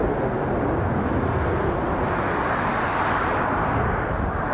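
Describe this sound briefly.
Steady road noise of dual-carriageway traffic: tyres and engines of a Volvo FH lorry, vans and cars approaching, with slight swells as vehicles pass close.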